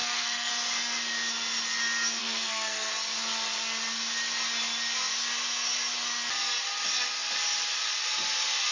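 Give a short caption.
Corded angle grinder with an abrasive disc grinding the outside of a mango-wood bowl, shaping it. The motor's pitch wavers up and down as the disc is pressed into the wood and eased off.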